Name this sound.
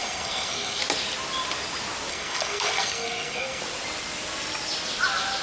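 birds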